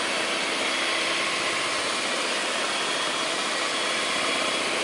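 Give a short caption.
Electric hand mixer running steadily at one speed, its beaters whisking eggs and sugar into a froth in a bowl, with a constant motor hum and a few light clicks of the beaters early on.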